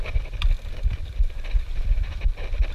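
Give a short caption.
Mountain bike rolling over a rough dirt trail: a steady low rumble and rattle from tyres and frame over the ground.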